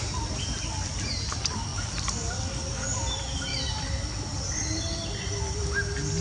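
Outdoor woodland ambience: birds chirping with short falling notes and trills over a steady high insect drone.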